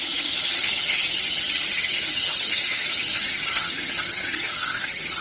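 Butter melting and sizzling in hot grease in a saucepan, a steady frying hiss.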